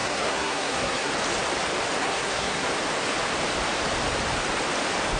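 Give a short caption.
Steady rush of a fast-flowing river running over stones and riffles.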